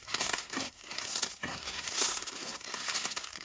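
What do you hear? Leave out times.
Clear-based bingsu bead slime packed with beads being squeezed, stretched and pressed by hand.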